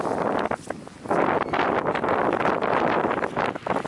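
Wind buffeting the camera microphone outdoors: a loud, rough rushing with a short lull about a second in.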